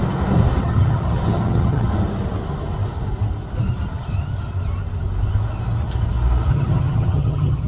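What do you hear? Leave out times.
Diesel dump truck engine running under load while the hydraulic bed is raised to tip a load of soil.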